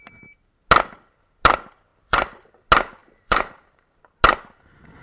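A shot timer beeps once for the start, then a Glock 35 pistol in .40 S&W fires six shots, about two-thirds of a second apart, the last after a slightly longer pause.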